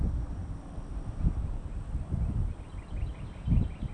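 Wind buffeting the microphone in irregular gusts, a low rumble that rises and falls.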